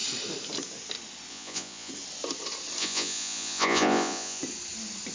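Small metallic clicks and clinks of a valve spring compressor being worked on a Rolls-Royce Silver Cloud III V8 cylinder head, over a steady high hiss, with a louder clattering burst about three and a half seconds in.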